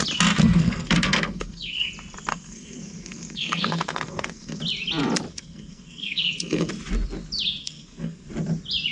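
A bird calling again and again with short falling chirps, about seven in all, mixed with several bursts of sharp clattering knocks as a just-landed bream is handled in the boat; the loudest knocks come about half a second in.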